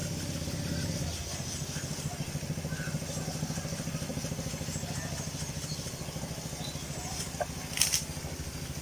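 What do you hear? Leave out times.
A low, steady engine drone, like a motor vehicle running.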